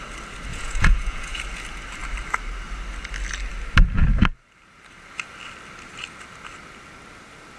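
Wind buffeting the microphone over the wash of surf on rocks, with two sharp knocks, about a second in and about four seconds in. Just after the second knock the wind rumble cuts off suddenly, leaving only faint sea noise.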